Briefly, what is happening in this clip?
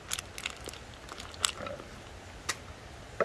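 Irregular clicks and crackles of eating with wooden chopsticks off a wooden plate, with a plastic food wrapper crinkling as a sausage is unwrapped. Under them runs the steady hiss of creek water.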